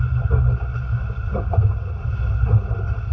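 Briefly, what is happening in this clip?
Haines Hunter Tramp folding trimaran sailing fast through open-ocean chop: water rushing and spraying along the hulls with frequent short slaps, over a heavy low rumble of wind buffeting the microphone. A steady thin high whine sits underneath.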